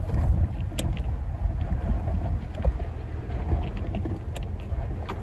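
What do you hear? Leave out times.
Four-wheel drive driving slowly over a rough dirt track: a steady low engine and tyre rumble, with a few sharp clicks and knocks from the bouncing vehicle.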